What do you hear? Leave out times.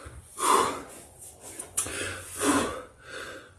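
A man breathing hard and fast, catching his breath after a set of six-count burpees.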